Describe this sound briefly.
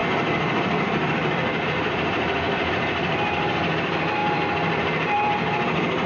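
Drill bit boring into a wooden hollow-form blank, with a machine running steadily under it: a continuous grinding, rasping cut in the wood over a mechanical hum.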